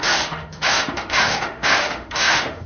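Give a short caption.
Hand socket ratchet tightening a fender bolt on a car body.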